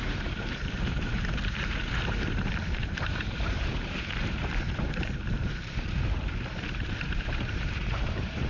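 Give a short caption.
Loud, steady wind noise buffeting the microphone, with a low rumble and scattered sharp clicks and rattles.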